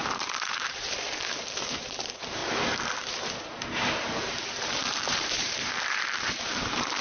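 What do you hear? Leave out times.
Crumbled, starch-dusted soap pieces crunching and crackling as hands scoop, squeeze and rake through a pile of them and let them trickle through the fingers.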